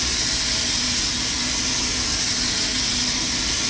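Steady kitchen hiss with a low hum, the sound of a restaurant exhaust hood fan running over a gyro rotisserie.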